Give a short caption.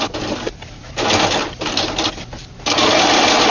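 Electric domestic sewing machine stitching through two layers of cotton fabric in several stop-start runs.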